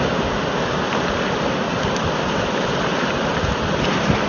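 Fast-flowing river rushing steadily over a stony bed. A thrown cast net lands on the water about four seconds in with a brief splash.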